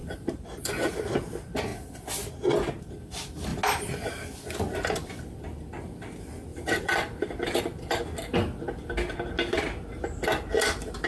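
A metal bell housing being worked onto an engine block by hand: scattered metallic clinks and knocks of metal against metal. A few sharper knocks come about two and a half and three and a half seconds in and again near the end.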